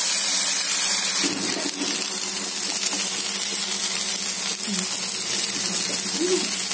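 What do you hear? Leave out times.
Hog plums and spices frying in hot oil in a cast-iron kadai, sizzling steadily.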